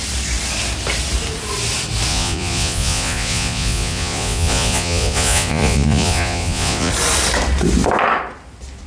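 Marker writing and a duster rubbing back and forth over a whiteboard, wiping off the writing, with a few louder strokes; the rubbing stops about a second before the end.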